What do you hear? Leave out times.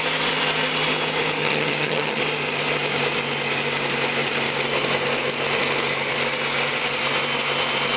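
Ninja Kitchen System 1200 blender's motor running steadily, its stacked blade chopping frozen fruit chunks in the 72-ounce pitcher. The fruit is clinging to the pitcher's sides, so the blade chops only the pieces at the bottom.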